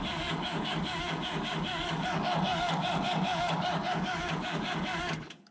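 Starter motor cranking the cold Perkins diesel of a Massey Ferguson backhoe with a steady rhythmic chug for about five and a half seconds, then stopping without the engine catching. The slow, failed start is put down to the cold: the battery is short of amps.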